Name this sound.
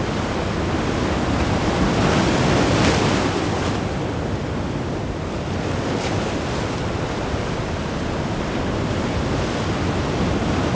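ocean waves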